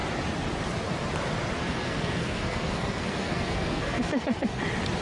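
Steady rushing of a waterfall heard through the forest, an even hiss-like roar of falling water. About four seconds in, a quick run of four short, sharp chirps cuts through it.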